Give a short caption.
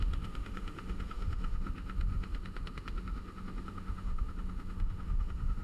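Two-wheel walking tractor's single-cylinder diesel engine running with a rapid, even chugging beat.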